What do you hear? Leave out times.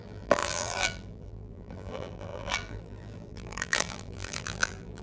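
A metal ice cream scoop scraping choux pastry dough out of a stainless steel bowl and clicking as its release lever drops portions onto a baking tray: a handful of short, quiet scrapes and clicks.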